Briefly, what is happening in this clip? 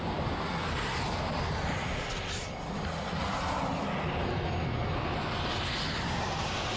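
Freeway traffic rushing past on wet pavement, swelling and easing as vehicles go by, with a vehicle engine running low underneath.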